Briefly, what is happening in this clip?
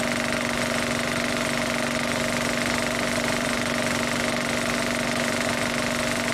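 Film projector running: a steady mechanical whir and clatter with a constant pitch.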